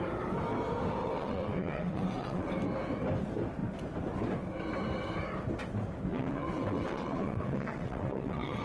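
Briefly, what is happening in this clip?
Pigs squealing inside a livestock transport truck: repeated short high squeals, one after another, over a steady rumble.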